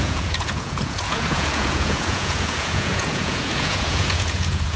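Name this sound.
waves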